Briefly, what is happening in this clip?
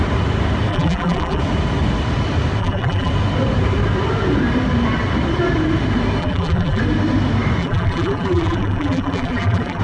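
E3 series Shinkansen train standing at the platform with its onboard equipment humming steadily.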